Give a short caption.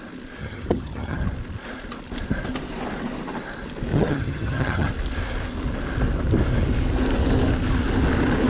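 Mountain bike riding down dirt singletrack, heard as wind buffeting the camera microphone over tyre noise on the dirt.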